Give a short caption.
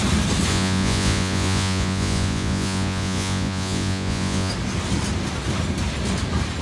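Freight train of hopper cars loaded with crushed stone rolling past, a steady rumble with the wheels clicking over rail joints.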